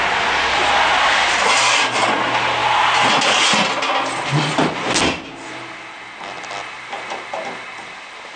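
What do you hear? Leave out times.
Metal baking trays and oven door of an old Karpát 5 cooker being handled.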